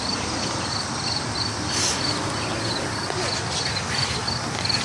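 An insect chirping steadily, short high chirps about three a second at an even rate, over a light outdoor hiss. A couple of brief rustles come about two seconds in and near the end.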